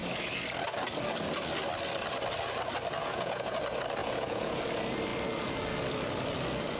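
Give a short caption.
Two Beyblade Burst tops spinning against each other in a plastic stadium: a loud, steady whirring and grinding rattle that starts suddenly as they are launched.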